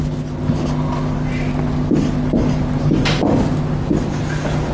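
Marker pen writing on a whiteboard: a run of short squeaks and taps, about six of them starting some two seconds in, over a steady low hum.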